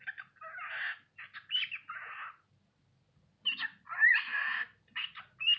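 Cockatiel chattering in mimicked, speech-like talk: two runs of short, quick syllables about a second apart.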